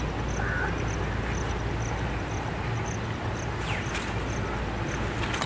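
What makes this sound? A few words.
insect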